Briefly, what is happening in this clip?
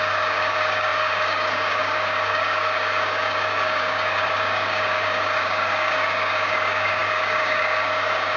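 Metal lathe running at a steady speed with a constant whine, a cutting tool working inside the bore of a small turned part.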